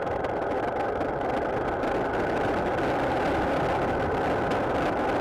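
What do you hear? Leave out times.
Motorcycle being ridden, its engine and the road noise running steadily.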